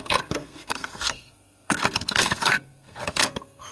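Rapid runs of clicks and clatter in three bursts: a longer one near the start, another around the middle, and a brief one near the end.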